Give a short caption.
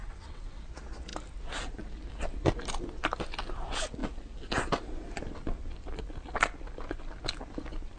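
Close-miked biting and chewing of soft chilled filled buns (ice bread): many small mouth clicks and noisy chewing strokes.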